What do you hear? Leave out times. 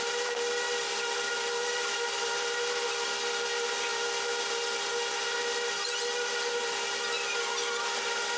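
A steady droning hum holding several fixed pitches.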